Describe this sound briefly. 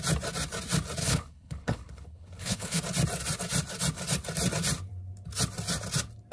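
An apple, skin on, grated on the coarsest side of a stainless steel box grater: quick rasping strokes in three runs with short pauses between.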